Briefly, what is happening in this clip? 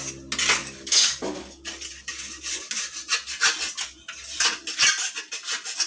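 Rough scraping and rasping strokes from hand work on plastic cable trunking, coming fast and unevenly with short pauses.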